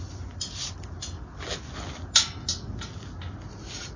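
A few faint clicks and light knocks as the steel tube frame of a climbing tree stand is handled and fitted together, with the sharpest click about halfway through.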